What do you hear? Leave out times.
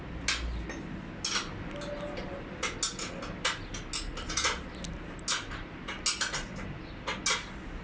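Irregular sharp metal clinks and taps of steel elevator-door sill brackets, rails and fasteners being handled and fixed by hand.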